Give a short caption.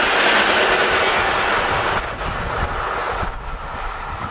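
ČD class 460 electric multiple unit passing on the line.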